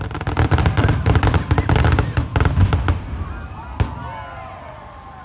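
Fireworks crackling in a rapid scatter of small pops that thins out after about three seconds, followed by one last sharp pop about a second later.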